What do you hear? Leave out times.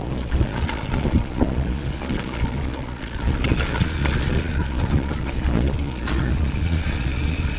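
Mountain bike rolling along a dirt singletrack: steady wind buffeting the microphone over a low rumble of tyres and frame, with scattered knocks and rattles as the bike goes over bumps.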